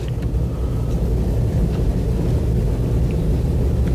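A steady low rumble with a few faint clicks and no speech.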